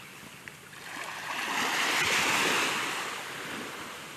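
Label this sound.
waves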